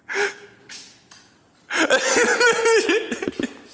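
A woman's sharp gasp, then from about two seconds in breathless, wavering laughter in a high voice.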